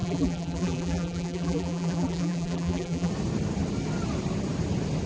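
Steady low rumble of an underground railway station's background noise while riding an escalator, with no distinct events standing out.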